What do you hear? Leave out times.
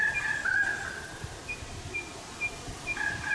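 Wild birds calling.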